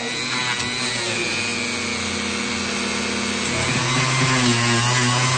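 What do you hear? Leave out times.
Handheld rotary tool spinning an abrasive sanding disc against the rusty steel typebars and frame of a Remington typewriter, a steady motor whine over a grinding hiss.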